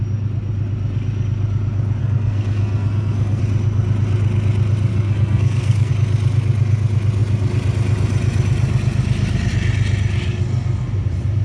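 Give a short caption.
Metro-North diesel locomotive hauling a train of coaches approaches and passes close by. Its engine gives a steady low hum that grows louder as it nears, with rumble from the wheels on the rails.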